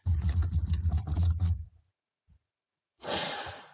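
A quick run of computer keyboard keystrokes, a password being typed, lasting about a second and a half. A short breath near the microphone follows near the end.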